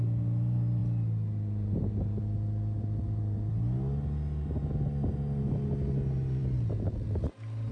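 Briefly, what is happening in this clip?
Honda coupe's engine running loud and steady.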